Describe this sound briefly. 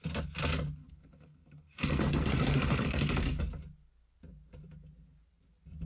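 Pneumatic impact wrench hammering on the bolt of a broken fog lamp bracket in about six short bursts.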